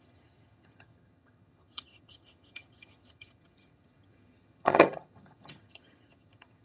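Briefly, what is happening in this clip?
Small clicks and taps of craft materials being handled in the hands.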